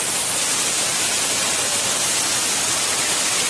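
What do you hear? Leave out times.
Waterfall rushing: a steady, even hiss of falling water that is strongest in the high end, with a few faint clicks.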